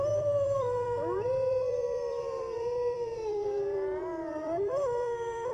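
Wolves howling in chorus: long, drawn-out howls that slide slowly in pitch, with more than one voice overlapping.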